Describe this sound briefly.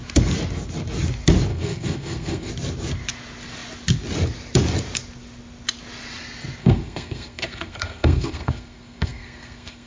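Hand ink brayer being rolled back and forth over a carved wooden relief carving.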